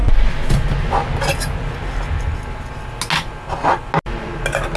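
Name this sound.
spoon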